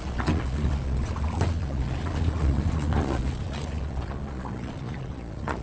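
Strong wind buffeting the microphone in a steady low rumble, with a few short splashes every second or two from kayak paddle strokes in choppy sea water.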